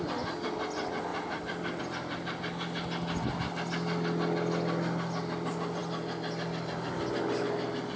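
Steam locomotive approaching at speed, its exhaust beats coming quick and even over a steady hum, with one sharp click about three and a half seconds in.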